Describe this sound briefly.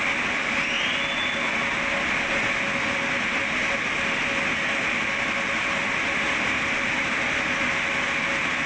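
Moskva-2020 metro train standing at the platform with its doors open, its onboard equipment giving off a steady hum with a constant whine.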